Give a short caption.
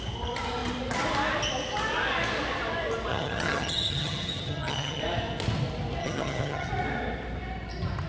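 Pickleball paddles hitting the hollow plastic ball in a run of sharp pops, with more hits from neighbouring courts, echoing in a large gym.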